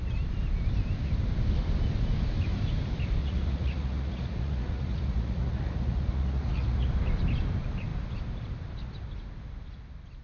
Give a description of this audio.
At the beach, Sound of the waves, Binaural recordings, Sony PCM D100+ Soundman OKM II